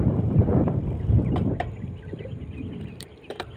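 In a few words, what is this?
vehicle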